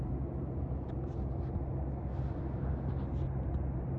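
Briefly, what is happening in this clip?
Steady drone of a Boeing 737 MAX 8's cabin with its engines running: an even rush of noise carrying two held low hums.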